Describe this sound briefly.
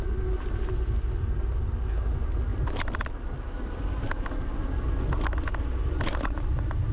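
Ride noise from a camera mounted on the handlebars of an Apollo Explore electric scooter: a steady low rumble of wind and road, broken by scattered clicks and rattles.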